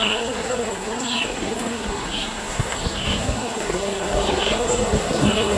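A small songbird repeating a short chirp about once a second, over a steady low buzzing hum, with a few low thumps in the second half.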